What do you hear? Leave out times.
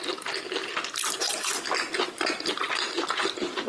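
Close-miked eating sounds: spicy instant ramen noodles being slurped and chewed in quick, irregular wet smacks.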